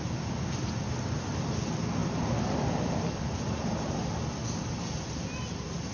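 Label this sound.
ambient noise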